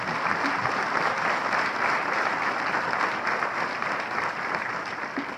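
Audience applauding, a dense even clatter of many hands that fades somewhat near the end.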